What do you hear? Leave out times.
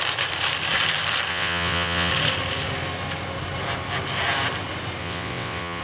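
Excavator-mounted saw cutting through cedar trunks at ground level, with crackling, splintering wood noise in several bursts. The Cat excavator's diesel engine drones steadily underneath.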